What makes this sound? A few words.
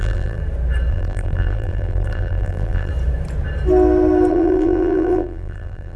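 train horn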